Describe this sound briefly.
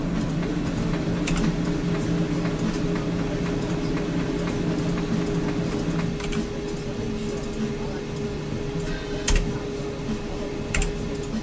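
Typing on a computer keyboard: scattered, faint key clicks over a steady low hum.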